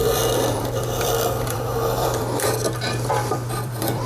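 Small precision screwdriver turning the screws of a resin 3D printer vat's metal clamping frame while the FEP film is being changed: faint scraping and rubbing, with a few light clicks past the middle.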